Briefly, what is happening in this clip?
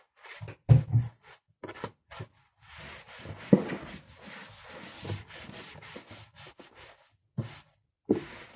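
Rustling and rubbing of things being handled and moved around, with scattered knocks and clicks in between.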